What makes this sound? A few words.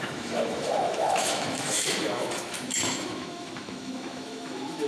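cattle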